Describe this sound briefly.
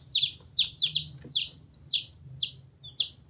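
Young chicks and a duckling peeping without pause.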